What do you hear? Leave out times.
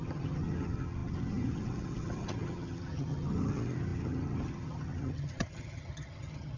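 Jeep engine running at low crawling speed on a rough trail.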